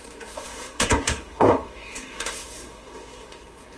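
Sharp clicks and knocks from a pneumatic staple gun and wooden beehive frames being handled on a workbench. A quick cluster comes about a second in, the loudest knock follows just after, and then a couple of fainter clicks.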